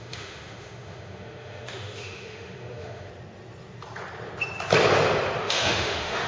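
Table tennis ball being hit and bouncing on the table during a rally: a series of sharp clicks that echo in a large hall. About five seconds in comes a loud burst of noise that dies away over a second or so.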